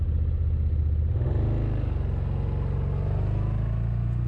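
Stels Guepard 850 quad bike's engine running near idle, then rising in speed about one and a half seconds in as the ATV pulls away under throttle.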